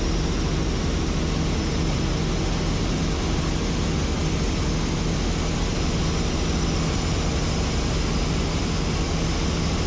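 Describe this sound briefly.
Helicopter in steady flight: engine and rotor running loud and unchanging, with a thin steady high whine above the low rumble.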